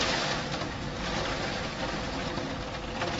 Soundscapes > Nature
Moderate raindrops against a window, clear and repetitive pattern.
wet, weather